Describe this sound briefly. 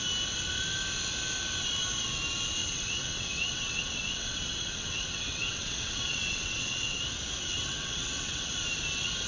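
U13A remote-control toy helicopter flying: a steady high-pitched whine from its small electric motors and rotor, wavering slightly in pitch.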